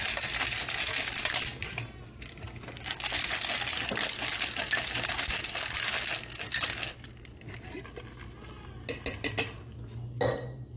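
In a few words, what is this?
cocktail shaker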